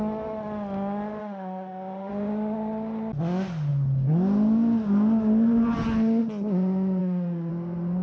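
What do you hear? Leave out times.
Rally car engines at high revs passing at speed on a gravel stage, the pitch dropping and climbing again and again through gear changes and lifts. The engine sound swells and fades several times, with a few short sharp cracks.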